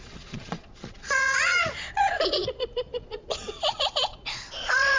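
Two young children laughing and giggling, with a quick run of short laughs in the middle.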